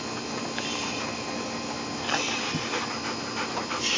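A dog panting heavily over a steady low hum.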